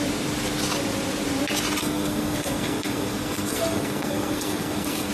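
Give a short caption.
Small sharp clicks and taps of an eight-pin DIP chip's legs being pressed into the holes of a printed circuit board, four louder clicks among fainter ticks, over a steady low hum.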